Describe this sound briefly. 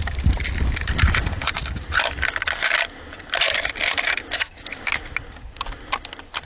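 K31 straight-pull rifle being loaded from a charger: cartridges scraping and clicking as they are pressed down into the magazine. It is an irregular run of short metallic clicks and scrapes.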